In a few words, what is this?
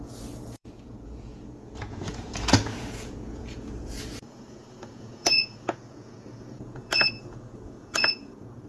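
pressure cooker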